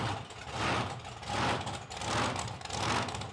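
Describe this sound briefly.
Monster truck engine running as the truck rolls down the ramps out of its trailer.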